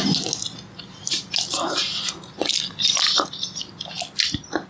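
Close-up biting and chewing of toasted brown bread spread with strawberry jam, with irregular crisp crunches.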